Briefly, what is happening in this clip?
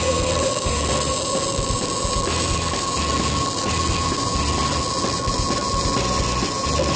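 MIG welding arc crackling steadily while a bead is laid on a 16-gauge steel lap joint with .035 ER70S-6 wire under 100% CO2 shielding gas, from a Fronius TransSteel 2200 inverter welder on 230 V.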